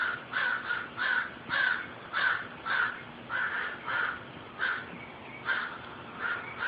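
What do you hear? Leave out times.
A group of crows cawing nonstop.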